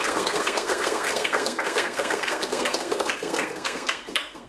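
Audience applauding, many hands clapping together and dying away near the end.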